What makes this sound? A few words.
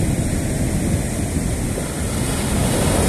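ocean waves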